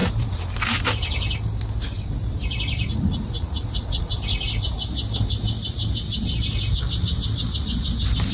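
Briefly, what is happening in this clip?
Insects trilling in rapid pulses.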